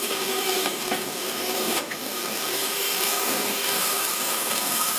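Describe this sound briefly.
Hakki Pilke Expert 37 firewood processor running, with a steady machine hum under it. Its saw cuts through logs in repeated spells of louder hiss, and split pieces knock and clatter as they drop out of the chute.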